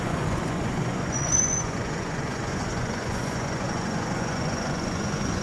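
Vehicle engines idling with a steady low rumble, and a faint, thin high whine over it.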